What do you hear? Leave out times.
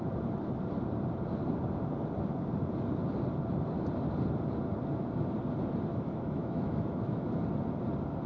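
Steady road noise inside a car's cabin at highway speed: tyre and engine drone with a faint steady whine running through it.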